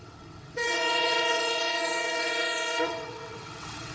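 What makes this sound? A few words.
diesel train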